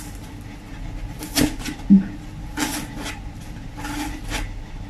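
Small blade cutting slots into a styrofoam (expanded polystyrene) block: a handful of short, faint scratchy strokes, with a brief low sound about two seconds in.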